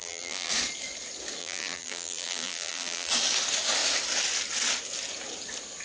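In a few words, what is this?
rustling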